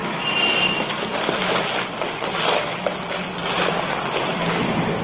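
Plastic courier delivery pouch rustling and crinkling irregularly in the hands as it is cut open with scissors.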